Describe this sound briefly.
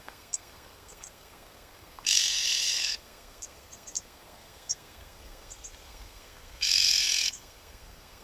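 Red-billed oxpecker calling.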